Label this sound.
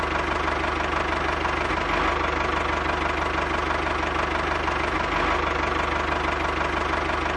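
tractor engine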